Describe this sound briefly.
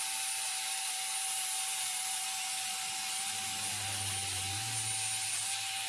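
Small handheld rotary power tool with an abrasive pad grinding the cast-iron top deck of a Chevy small-block engine block to smooth it, a steady whine over a hiss of abrasive on metal.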